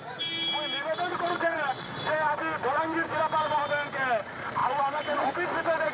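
A person speaking in a high, raised voice, with traffic noise beneath it.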